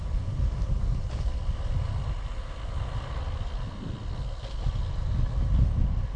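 Wind buffeting the microphone on a bicycle speeding downhill, a loud low rumble that swells and dips.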